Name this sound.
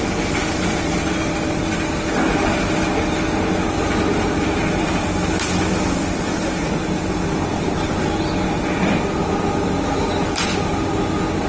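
machinery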